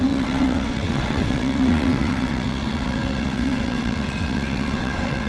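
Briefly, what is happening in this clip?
High-speed rolling noise heard inside a double-deck passenger coach.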